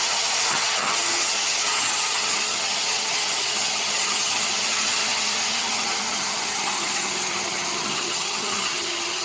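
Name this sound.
chainsaw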